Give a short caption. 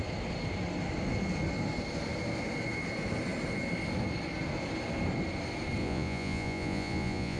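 Steady, loud running noise of an airliner being refueled from a fuel truck: the truck's pumping engine and the jet's auxiliary power unit drone on together, with a steady high whine over the top.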